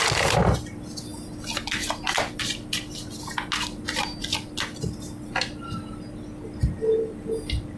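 Oracle card deck being shuffled by hand: a quick riffle of the cards at the start, then a string of light card snaps and taps as the deck is shuffled overhand and a card is drawn and set down.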